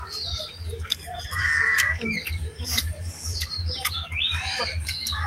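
A crow cawing a few times, the loudest call about one and a half seconds in, over small clicks and smacks of hands mixing and eating rice.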